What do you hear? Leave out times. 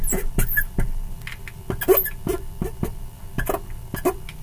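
Marker strokes on a board as an equation is written.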